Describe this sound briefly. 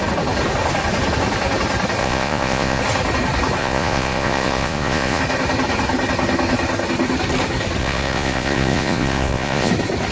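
Express passenger train running at speed: a steady rumble of the wheels on the track mixed with rushing air, heard with the microphone held out at the side of the coach.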